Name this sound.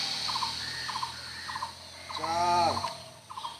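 bird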